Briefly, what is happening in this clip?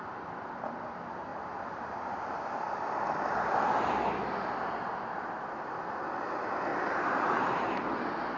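Road traffic passing close by, four vehicles in turn, each swelling up and fading away.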